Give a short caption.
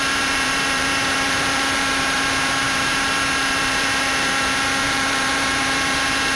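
Model helicopter's engine and rotor running at a steady, unchanging pitch, loud and close to the onboard camera's microphone.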